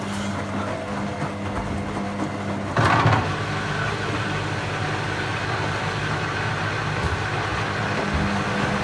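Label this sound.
washing machine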